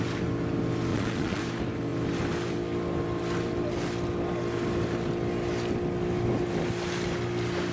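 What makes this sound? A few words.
motorboat engine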